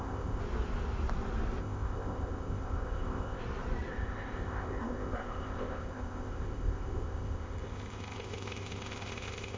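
Steady hum of many honey bees flying around an opened brood chamber during a hive inspection, with a higher hiss joining near the end.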